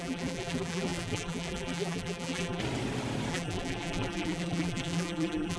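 Two dogs eating dry kibble from a steel bowl: scattered short clicks and crunches of the pieces against the metal, over a steady mechanical hum.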